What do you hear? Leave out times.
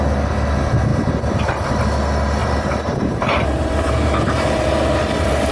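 Hitachi hydraulic excavator's diesel engine running steadily as it digs and moves soil, with a few short knocks and clunks.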